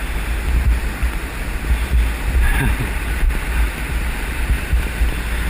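Mountain bike riding fast down a dirt forest trail: uneven low rumble of wind buffeting the action camera's microphone, mixed with the bike jolting over the ground. A brief falling sound about two and a half seconds in.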